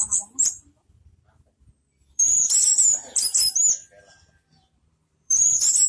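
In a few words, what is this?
thrush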